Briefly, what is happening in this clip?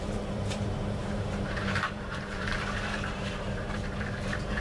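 Plastic toy dump truck handled on a tiled floor.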